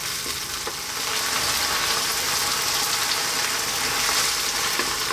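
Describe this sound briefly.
Tomato and tuna sauce sizzling in a nonstick pan on the heat while a wooden spoon stirs it.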